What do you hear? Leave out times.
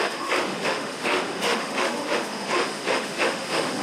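Steam tank locomotive hauling a train, its exhaust chuffing in a steady rhythm that gradually quickens as it moves off.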